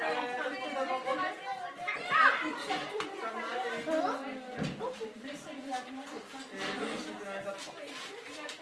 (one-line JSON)
{"title": "Champsecret, France - Lheure de manger", "date": "2021-03-18 12:00:00", "description": "Just a moment with children before they go eating.", "latitude": "48.61", "longitude": "-0.55", "altitude": "217", "timezone": "Europe/Paris"}